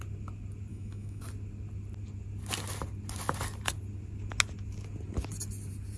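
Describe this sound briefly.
Plastic takeout packaging crinkling and tearing now and then, with a few sharp clicks and taps, over a steady low hum.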